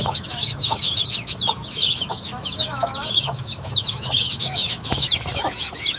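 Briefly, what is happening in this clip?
A brood of country-chicken chicks peeping without pause in rapid, high, down-curving cheeps, with a lower cluck from the mother hen now and then.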